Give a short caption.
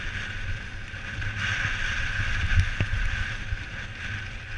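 Specialized Stumpjumper mountain bike descending a wet dirt trail.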